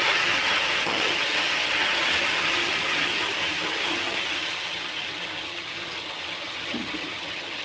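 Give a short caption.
Freshly ground onion-garlic-ginger masala paste sizzling hard in hot oil in a kadhai as it is stirred with a metal spatula.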